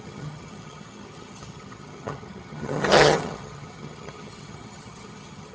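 Large polypropylene pallet box being tipped over by hand on a concrete floor: a few light plastic knocks, then a short scraping slide just under three seconds in, the loudest sound.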